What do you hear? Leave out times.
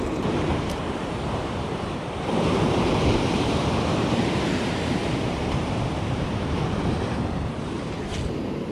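Ocean swell surging and washing over a rock ledge, with wind buffeting the microphone.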